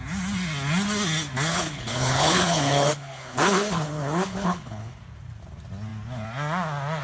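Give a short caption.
Motocross bike engine revving hard, its pitch climbing and dropping again and again as the bike accelerates and backs off.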